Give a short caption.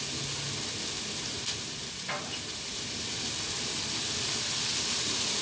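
Meat and vegetables sizzling steadily in olive oil on a Blackstone propane flat-top griddle, with a few sharp clinks of a metal spatula on the griddle.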